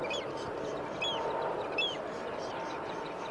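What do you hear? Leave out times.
Seabirds at a nesting colony calling repeatedly.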